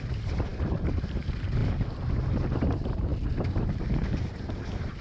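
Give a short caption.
Wind buffeting a helmet-mounted camera's microphone as a mountain bike descends a wet, muddy dirt trail at speed, with tyres running through mud and frequent knocks and rattles from the bike over bumps.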